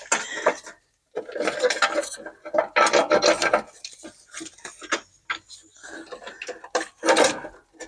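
Plastic battery tray and wiring being worked into place in a Fiat 500's engine bay: irregular scrapes, rubs and knocks of plastic on metal, loudest about two and a half seconds in and again near the end.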